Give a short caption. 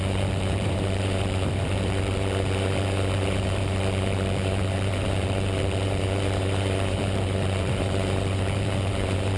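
Paramotor engine and propeller running steadily in flight at one unchanging pitch, loud and close to the microphone.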